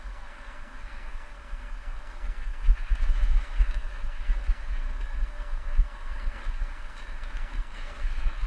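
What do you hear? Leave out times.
Mountain bike rolling fast over a dirt singletrack. Tyre and trail noise sits under a constant, uneven low rumble of wind buffeting the camera microphone.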